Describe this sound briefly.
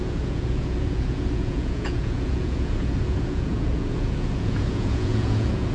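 Steady outdoor street noise, a broad hiss and rumble of traffic.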